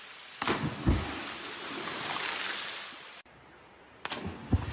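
Steady rushing of a waterfall, broken by sudden thumps and splashes as people jump into the water: a pair about a second in, the second the loudest, and another pair near the end.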